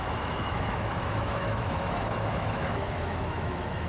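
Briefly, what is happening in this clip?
Steady low rumble of outdoor vehicle background noise.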